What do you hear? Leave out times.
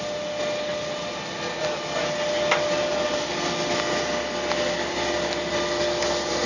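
Pellenc Selectiv' Process Vision optical grape destemmer-sorter and its feed conveyor running.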